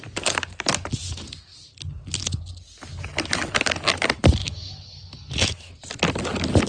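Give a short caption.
Plastic snack pouch of Feastables MrBeast Cookies being handled and torn open, with lots of sharp crinkling and crackling and a few knocks, on and off throughout.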